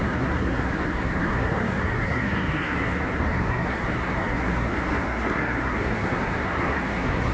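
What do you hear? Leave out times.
Steady rush of pumped water running down water slides and splashing into run-out lanes and pools, echoing in a large indoor water park hall.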